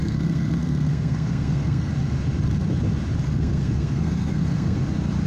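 BIMO crawler rice combine harvester running steadily, its engine and threshing machinery turning while grain is unloaded into sacks.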